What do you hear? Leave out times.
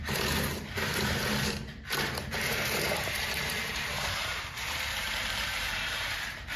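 Battery-powered toy excavator running, its small electric motor and plastic gears whirring.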